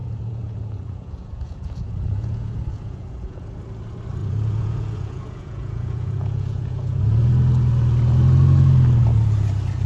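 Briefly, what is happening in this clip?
Subaru Forester's flat-four engine pulling under load as the car climbs through deep ruts on a dirt trail, the revs rising and falling.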